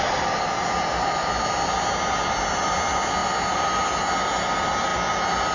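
SEEKONE 1800W heat gun running on its low setting, blowing a steady rush of hot air with a faint steady whine, shrinking heat-shrink tubing onto a crimped ring terminal.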